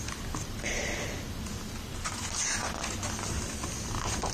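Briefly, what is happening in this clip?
Paper pages of a children's picture book being turned by hand: several soft rustles and brushes of paper.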